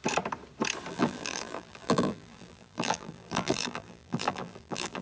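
Irregular metal clanks, knocks and scraping as a replacement Peterbilt windshield wiper motor is worked into place against its mounting plate and the wiper linkage with a long screwdriver, some knocks coming in quick little clusters.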